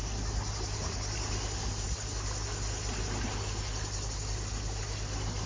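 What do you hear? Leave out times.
A canal motor cruiser's engine running steadily underway, a constant low hum with an even hiss above it.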